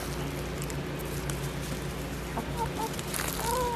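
Chickens clucking softly: a few short calls about two and a half seconds in, then a longer wavering call near the end.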